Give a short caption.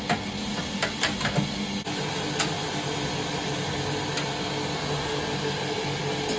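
Shop vacuum running, its hose sucking heavy soot and scale out of a badly sooted oil boiler's heat exchanger.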